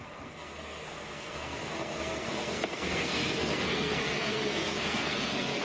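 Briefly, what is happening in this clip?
A Northern passenger multiple unit approaching, passing close by and running away.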